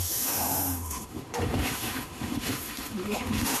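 A low, drawn-out voice for about the first second, then rustling and light clicking as woven plastic sacks are handled and threshed rice grain is poured into them from a metal basin.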